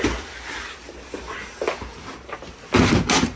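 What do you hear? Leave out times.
Hollow plastic knocks and clatters of a heavy-duty storage tote being pulled out from a bottom shelf and its lid opened: a few light bumps.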